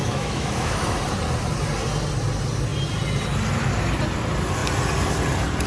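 Steady low outdoor background rumble, with a few faint clicks near the end.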